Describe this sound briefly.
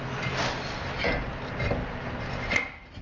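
Metal parts and tools clinking during hand work on a front wheel hub: a few sharp metallic clinks over a steady hiss.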